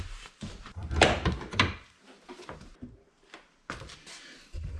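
Dull thumps and knocks with light rustling, from footsteps and handling as a person gets up and moves about. They are loudest in the first two seconds and come again near the end.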